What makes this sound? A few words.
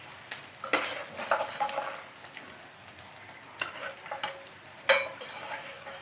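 skimmer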